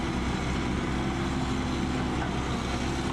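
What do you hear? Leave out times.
Diesel engine of a Komatsu D31PX crawler bulldozer running steadily as it pushes wet soil.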